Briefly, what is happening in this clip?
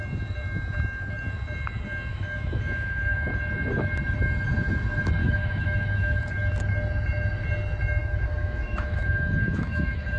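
Railroad grade-crossing warning bell ringing steadily over the low rumble of an approaching freight train's diesel locomotives, the rumble growing louder as the train nears.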